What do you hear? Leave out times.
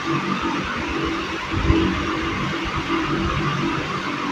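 Steady hiss and faint low hum of room tone.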